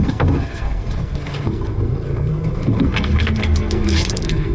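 Boat-on-the-water ambience: water lapping against a fishing boat's hull under a low steady hum, with scattered light clicks and knocks.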